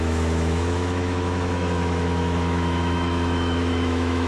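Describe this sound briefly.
Ventrac tractor engine driving a KC220 stump grinder, running hard at full throttle; its pitch sags and recovers several times as the cutter wheel bites into the stump and pulls the engine down under load.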